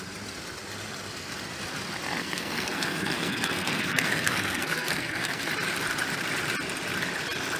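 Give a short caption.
Plarail motorized Merlin toy locomotive running along plastic track.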